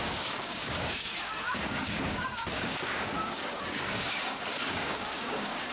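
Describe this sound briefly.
Fire hose spraying water onto a burning outbuilding: a steady, loud hissing rush of spray on the fire.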